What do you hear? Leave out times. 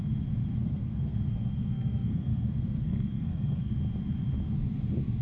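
Airliner cabin noise on the descent to landing: a steady low rumble of engines and airflow, heard from a window seat, with a faint high whine.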